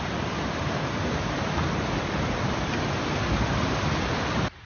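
Small mountain stream rushing over rocks, a steady wash of water noise that stops suddenly near the end.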